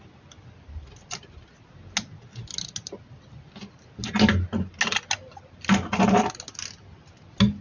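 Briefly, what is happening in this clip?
Plastic LEGO plates and bricks clicking and rattling as they are handled and pressed together. The sharp clicks come in scattered clusters.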